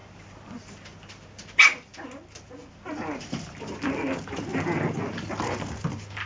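Seven-week-old chihuahua puppies yapping at play: one sharp, loud yap about one and a half seconds in, then a busier stretch of small cries and scuffling from about two and a half seconds in.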